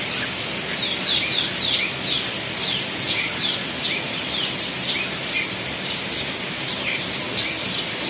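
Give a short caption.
Birds chirping.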